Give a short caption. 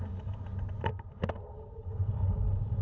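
Wind buffeting the microphone of a handlebar-mounted action camera, with rumbling road noise from a moving bike.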